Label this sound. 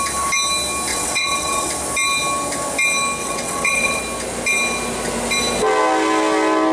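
train horn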